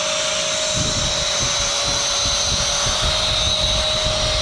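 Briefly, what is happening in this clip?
Wall-climbing robot running: a steady whine with a constant held tone over a rushing noise, like a blower.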